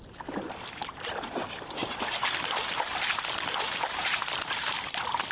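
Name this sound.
fish splashing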